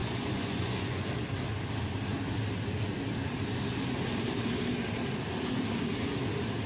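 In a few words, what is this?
freight train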